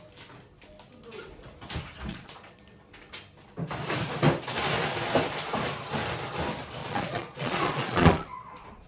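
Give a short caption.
Groceries being put into the bottom freezer of a fridge-freezer: plastic packaging rustling and freezer drawers sliding and clicking.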